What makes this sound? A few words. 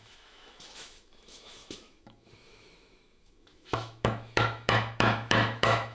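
chisel and mallet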